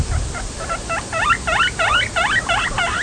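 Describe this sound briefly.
Guinea pig squeaking.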